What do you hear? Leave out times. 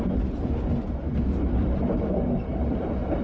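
Diesel-hauled passenger train running on rails, heard from aboard.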